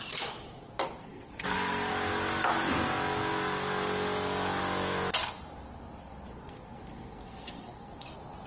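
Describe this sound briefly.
Metal clinks and clicks of a wrench on a CNC router's spindle collet nut as a 12 mm HSS end mill is fitted, scattered through, a few of them sharp and loud.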